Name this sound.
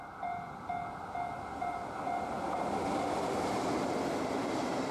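train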